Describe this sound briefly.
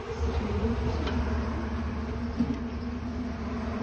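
Honey bees buzzing in a steady, continuous hum. The workers are fanning their wings at the frame to call in the rest of the colony.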